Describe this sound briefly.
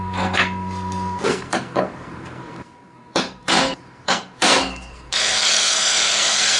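Metalworking sounds.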